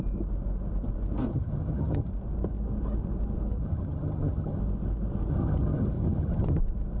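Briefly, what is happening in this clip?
Steady low rumble of a car at idle, heard from a dashcam inside the cabin.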